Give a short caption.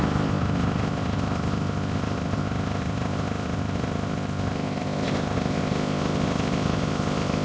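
Honda EU2000i inverter generator's engine running under a load test.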